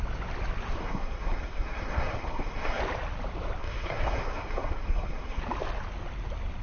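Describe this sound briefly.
Wind buffeting the microphone and small waves lapping on a sandy shore.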